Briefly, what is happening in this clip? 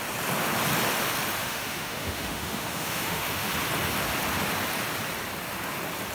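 Small sea waves breaking and washing up a shallow sandy beach.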